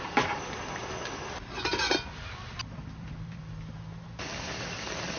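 Close-up camp-cooking sounds cut together: a sharp metal clink about half a second in and a clatter of metal cookware around two seconds in, then a steady hiss near the end.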